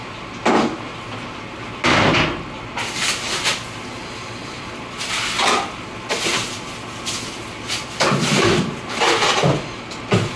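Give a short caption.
A refrigerator being opened and things shifted around inside to make room for a pie dish: scattered knocks and clunks.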